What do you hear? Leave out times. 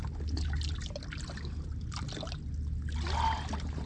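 Seawater washing and trickling among wet breakwater rocks over a steady low hum.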